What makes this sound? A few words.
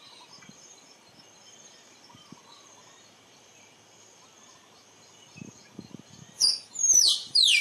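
squirrel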